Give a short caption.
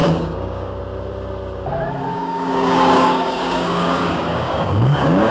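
Sports-car engines, an Aston Martin DB5 among them, revving up and down through mountain bends, with tyre noise.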